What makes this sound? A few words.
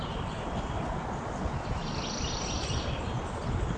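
bird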